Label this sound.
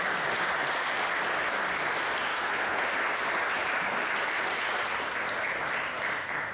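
applause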